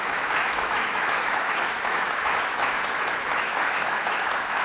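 An audience applauding, with the steady clapping of many hands.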